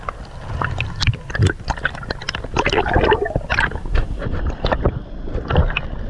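Underwater sound in the shallows picked up through the camera housing: irregular sharp clicks and crackles over a low rumble of moving water, with a brief gurgle about two and a half seconds in.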